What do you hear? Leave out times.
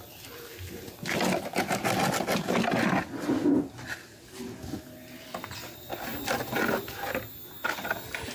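Wooden mould boards and a thin sheet liner being pulled away from a freshly set cast-concrete planter: irregular scraping, rattling and knocking.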